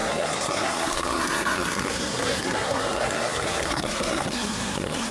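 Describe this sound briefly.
Open-cockpit sports car's engine being driven hard around a track, with wind rushing over the car.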